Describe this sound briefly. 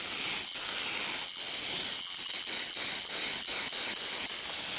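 Bowl gouge cutting the inside of a spinning wooden bowl on a lathe, played back at high speed: a steady high hiss broken by many brief dropouts.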